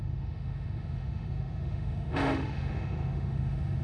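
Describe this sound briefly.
Approaching locomotive's air horn sounding for a grade crossing.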